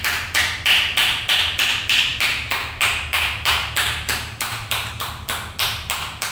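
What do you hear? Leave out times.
Hands patting rhythmically on a wet scalp in a shampoo head massage.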